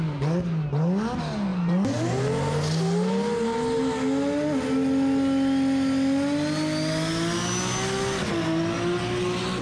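A drag car's engine is blipped up and down a few times, then held at high revs with the rear tyres spinning in a smoky burnout, its pitch climbing slowly, and the revs drop off near the end.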